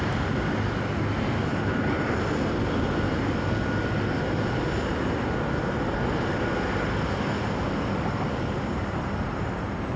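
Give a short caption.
Boeing 777-200ER's twin jet engines running at low taxi power as the airliner rolls slowly along the runway. The sound is a steady rumble with a thin, high, level whine over it.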